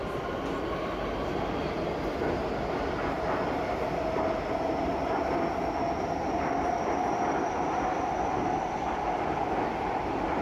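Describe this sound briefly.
SMRT C151B metro train running between stations, heard from inside the carriage.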